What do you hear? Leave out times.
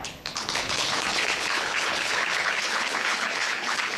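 Audience applauding.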